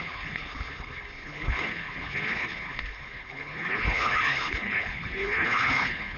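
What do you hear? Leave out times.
Ski-Doo snowmobile engine.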